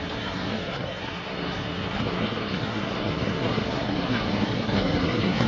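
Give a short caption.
Wind noise from riding a motorcycle at speed, with the bike's running noise underneath, picked up by a phone's microphone mounted on the rider's helmet.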